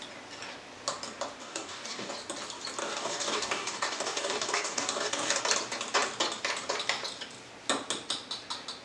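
Fork beating a runny batter in a glass bowl: a fast run of light clicks and scrapes of metal on glass, starting about a second in, pausing briefly near the end, then going on again.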